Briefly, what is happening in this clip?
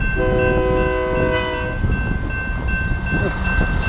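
Amtrak diesel locomotive's air horn sounding the grade-crossing signal, long, long, short, long, over the low rumble of the approaching train. A railroad crossing bell rings underneath.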